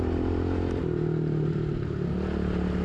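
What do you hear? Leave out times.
Pit bike engine running under a rider.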